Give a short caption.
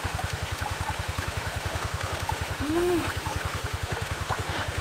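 Steady rush of a forest stream, with a few short hummed 'mm' sounds that rise and fall in pitch.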